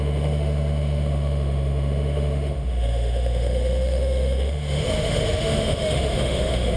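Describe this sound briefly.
Rubber track and bogie wheels of a Kinze 1050 grain cart rolling with a noisy clatter and wind rush.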